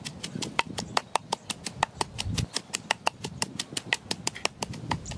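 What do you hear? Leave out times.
Wooden pestle pounding in a wooden mortar.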